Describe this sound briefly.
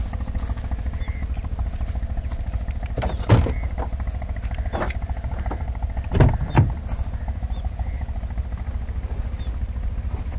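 Car doors of a Honda City shutting.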